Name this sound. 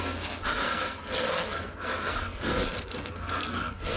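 breathing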